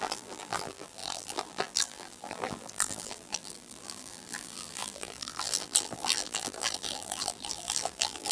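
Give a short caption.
Close-miked mouth sounds of eating crispy cheese balls: chewing and crunching with many short, irregular crackles as the crisp crust breaks.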